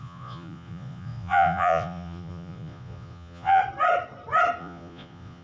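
A dog barking: two quick barks, then about two seconds later three more.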